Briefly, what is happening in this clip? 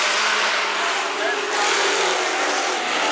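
Several dirt-track race trucks' engines running hard around a dirt oval during a heat race, their engine notes rising and falling as they pass and overlap.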